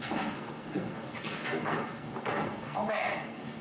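Dry-erase marker writing on a whiteboard: a handful of short, scratchy strokes, with a brief voice in the room about three seconds in.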